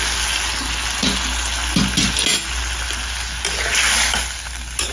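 Hot water hitting a sizzling iron kadai of crab curry, with a hiss that fades over the first second. A metal spatula then stirs the curry and clinks against the pan several times, loudest in a quick group of knocks near the middle.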